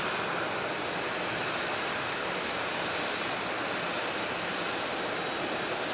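Jet airliner engines giving a steady wash of noise with a faint high whine, mixed with the hiss of rain.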